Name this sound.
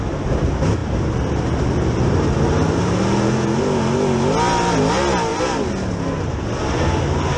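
race car engine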